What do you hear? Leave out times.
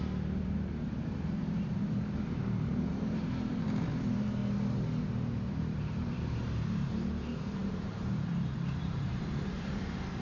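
Road traffic close by: vehicle engines running with a steady low hum that shifts slowly in pitch as vehicles idle and move.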